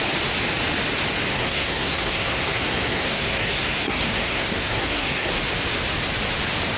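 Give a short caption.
Waterfall water rushing in a steady, unbroken roar of noise.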